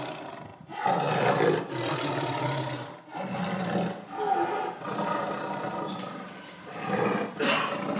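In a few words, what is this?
tiger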